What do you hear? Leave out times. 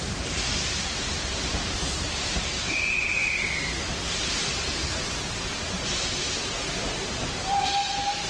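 Southern Railway U class 2-6-0 steam locomotive pulling away with its train.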